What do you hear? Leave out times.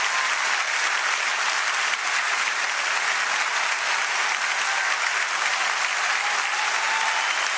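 Large arena crowd applauding steadily without a break, with a few faint whistles through it.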